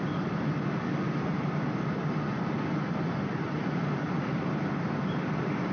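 Steady outdoor background noise, an even hum with no distinct events.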